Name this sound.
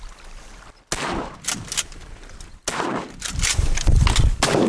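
shotgun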